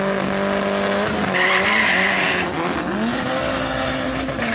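Drag-racing car engine held at high, fairly steady revs, dipping and climbing again about three seconds in, with a burst of tyre squeal from about one and a half seconds in.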